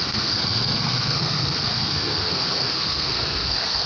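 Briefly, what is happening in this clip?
Shallow river flowing over stones: a steady, even rush of water.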